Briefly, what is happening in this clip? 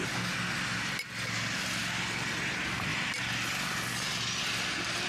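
Riding lawn mower engine running steadily.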